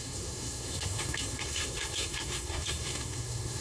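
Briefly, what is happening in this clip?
Shiitake and shimeji mushrooms sizzling with minced garlic in a nonstick frying pan, with two spells of a spatula scraping and tapping against the pan as they are stirred.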